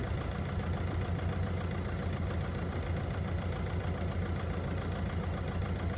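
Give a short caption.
Tractor engine running steadily and loud, heard from on board the tractor, with a strong low hum.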